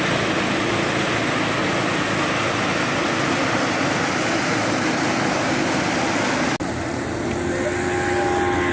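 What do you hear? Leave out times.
A burst water main gushing, a tall jet of water rushing and spraying steadily as it falls back on the ground.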